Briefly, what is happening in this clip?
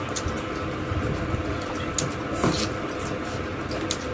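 Close-up eating sounds of fried chicken being chewed by hand: wet chewing and lip smacks with scattered sharp clicks, over a steady faint hum.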